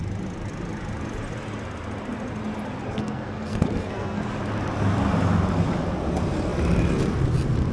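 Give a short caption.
City street ambience heard from a moving bicycle, with car traffic passing now and then.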